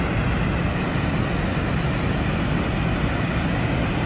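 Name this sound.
waterfall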